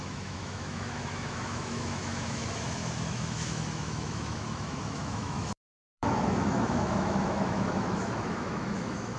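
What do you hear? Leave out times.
Motor vehicle engine running steadily, a low hum under a hiss of noise.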